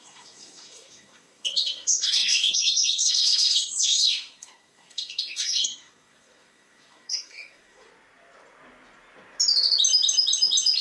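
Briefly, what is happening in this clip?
European goldfinch singing.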